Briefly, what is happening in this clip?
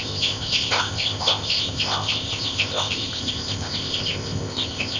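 Chickens clucking with a dense run of rapid high chirps, over a steady low hum.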